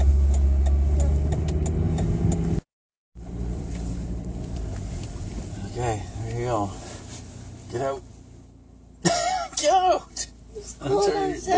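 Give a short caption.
Inside a moving car: a steady drone of engine and tyres.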